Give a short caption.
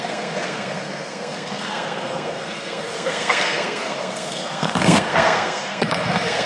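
Murmur of many voices in a large legislative chamber.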